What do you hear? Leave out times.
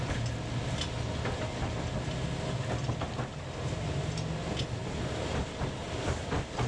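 Tram running along its track, heard from inside the car.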